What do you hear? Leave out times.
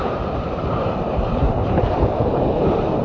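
Rushing water and spray of a surfboard riding along a breaking wave, with wind buffeting the mouth-mounted camera's microphone in a steady low rumble.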